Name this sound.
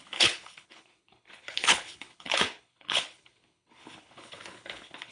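paper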